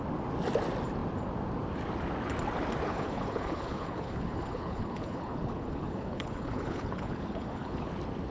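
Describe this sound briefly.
Small waves washing and swirling over a shallow rocky reef shoreline, a steady rushing wash, with a few faint small clicks on top.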